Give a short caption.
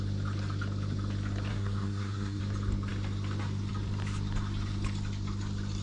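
Aquarium pump humming steadily with water bubbling and trickling in the tank.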